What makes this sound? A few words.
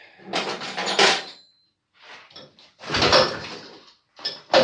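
recoil starter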